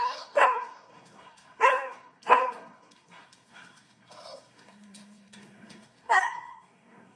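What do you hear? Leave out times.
A Sheltie, a Collie and a French bulldog barking at a squirrel outside the window.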